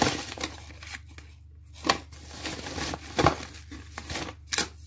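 Rustling and crinkling of parcel packaging being handled, including a brown padded envelope, with a few short sharp crackles about two, three and a half and nearly five seconds in.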